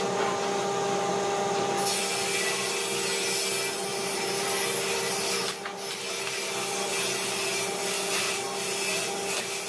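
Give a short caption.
An air compressor runs with a steady hum while a pneumatic nail gun fires a few times into the pine cabinet frame with sharp snaps.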